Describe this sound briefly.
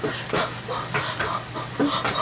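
A boy laughing breathlessly in short, panting bursts. A few sharp knocks stand out.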